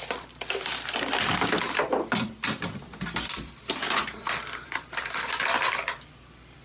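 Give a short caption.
Rummaging through a plastic makeup box for an eyebrow pencil: small items clicking and clattering against the plastic, with crinkling rustles.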